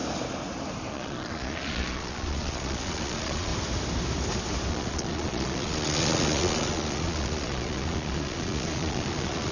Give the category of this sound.
Soundscapes > Nature